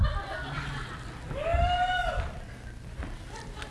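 A low thump, then a short high-pitched vocal sound that rises and falls, over quiet room noise.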